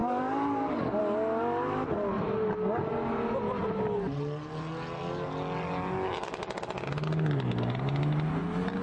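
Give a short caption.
A high-performance car engine revving hard.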